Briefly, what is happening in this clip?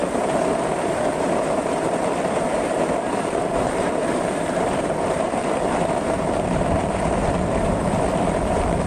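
Muddy floodwater rushing through a street as a steady, loud torrent.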